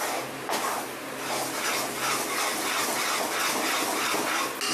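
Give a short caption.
Wooden spatula stirring thick Asoka halwa in a metal kadai.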